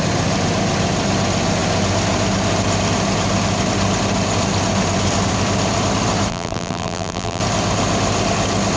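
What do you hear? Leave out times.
Truck-mounted mobile crane's engine running at a steady speed, an even low hum that does not change.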